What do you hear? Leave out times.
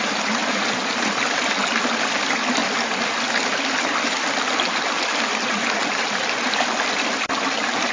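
A small stream of water falling steadily into a pool, a constant splashing trickle with no change.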